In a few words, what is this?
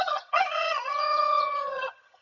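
chicken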